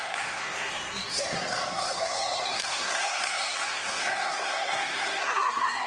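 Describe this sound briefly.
Basketballs bouncing on a hardwood gym floor during play, with sneakers squeaking and indistinct players' and spectators' voices, all echoing in a large gym.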